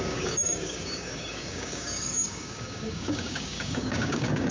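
Cabin noise inside a MAZ-105 articulated city bus standing at a stop: a steady engine and interior hum, with a cluster of clattering knocks near the end.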